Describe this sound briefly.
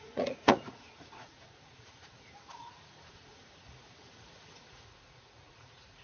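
Glass bottles and a jar knocked down onto a wooden shelf and a counter.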